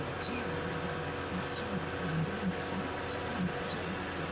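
Fiat-Hitachi crawler excavator's diesel engine running steadily under load while its hydraulics work the boom and bucket digging soil, with a wavering hum as the load changes.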